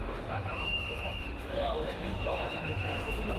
Baixi, Tongxiao Township - Walk in the alley
Walk in the alley, Matsu Pilgrimage Procession, Crowded crowd
9 March 2017, 13:27